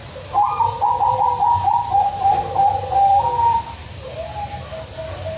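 Zebra dove (perkutut) singing: a loud, rapid staccato trill of coos that starts about half a second in, lasts about three seconds and drops slightly in pitch. Softer, lower coos follow in an even rhythm.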